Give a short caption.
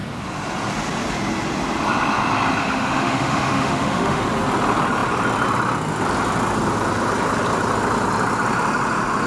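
Emergency vehicles on a run: truck engine and road noise.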